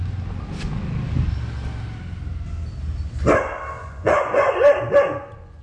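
A pet dog barking at its own reflection in a large mirror: one bark, then a quick run of about four barks, then another near the end, over a low rumble.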